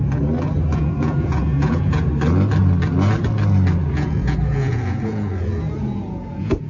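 Modified Honda Civic's engine revving hard while a flame kit fires through the exhaust, making rapid sharp pops and bangs. The popping stops about four and a half seconds in, and one loud bang comes near the end.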